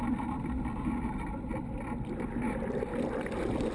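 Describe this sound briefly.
Sportfishing boat's diesel inboard engines running, a steady drone mixed with wind and water noise.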